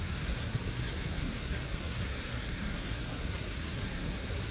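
Steady low rumble with a fainter hiss over it, with no distinct event.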